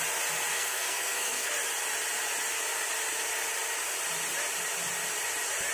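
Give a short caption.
Maktec MT580 circular saw's universal brush motor running unloaded at full speed, a steady whine. This is the test run after a new armature and carbon brushes, and it runs normally with no heavy sparking at the brushes.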